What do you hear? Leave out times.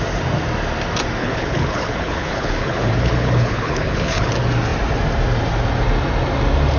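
Strong storm wind gusting against a phone microphone.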